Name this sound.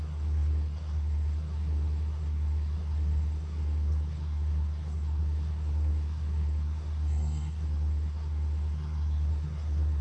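diesel train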